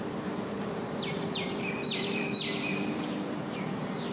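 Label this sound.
machine hum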